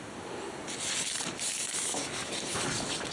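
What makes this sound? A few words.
footsteps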